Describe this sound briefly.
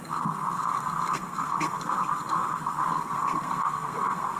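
Zebco 33 spincast reel being cranked to reel in a hooked fish, its gears giving a steady whir with a couple of short pauses.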